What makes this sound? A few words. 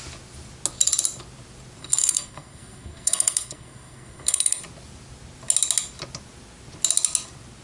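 ratchet wrench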